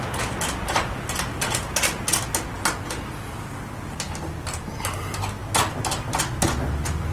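Irregular small metal clicks and taps as nuts are fitted by hand onto the screws of a garage-door emergency-release lock through the door's steel strut, over a low steady hum.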